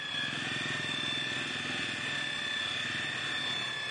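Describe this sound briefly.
Electric angle grinder with a foam polishing pad running steadily as it buffs polish on a plastic headlight lens.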